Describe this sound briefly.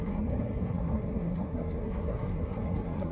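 Steady wind rush on a bike-mounted camera's microphone at racing speed, about 26–28 mph, mixed with tyre noise on the road surface.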